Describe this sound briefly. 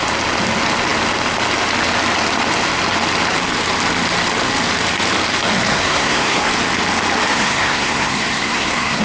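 Pork kimchi stew sizzling in a frying pan: a steady, even hiss with a few faint clicks.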